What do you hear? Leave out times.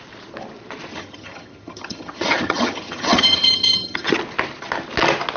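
Plastic infusion bag and fabric pump carrier bag being handled.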